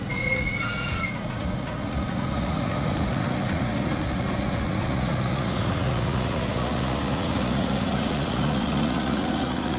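Heavy diesel tractor-trailer engine running as the truck rounds a curve and passes close by, its low hum growing louder from about five and a half seconds in. A brief high tone sounds under half a second in.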